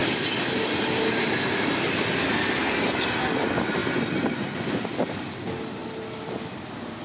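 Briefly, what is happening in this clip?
Freight locomotive horn sounding three blasts.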